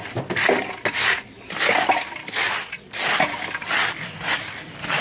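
Broom sweeping a dusty dirt floor, short scratchy strokes repeating nearly twice a second.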